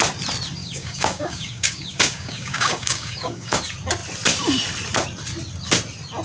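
A blade chopping through taro leaf stalks in sharp, single cuts, about ten chops at a steady pace of a little more than one a second. Faint chirping calls sound in the background.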